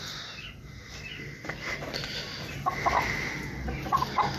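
Aseel chicken clucking: a short run of quick clucks about three seconds in and another couple near the end, over quiet yard background.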